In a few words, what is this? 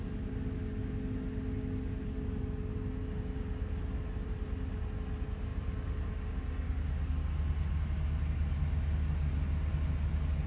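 engine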